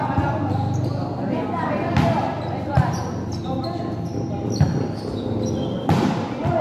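Volleyball rally: a few sharp smacks of the ball being hit through the middle, among players' and spectators' shouts and calls that grow louder near the end.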